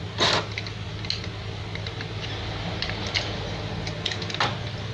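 Plastic joints of a Solar Saver transforming robot toy clicking as its legs are bent and turned by hand. A few scattered clicks with light handling noise, the sharpest about four and a half seconds in.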